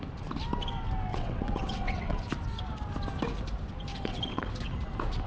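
Tennis ball being hit with rackets and bouncing on the court during a rally. The sharp hits come about two seconds apart, the loudest about three and a half seconds in.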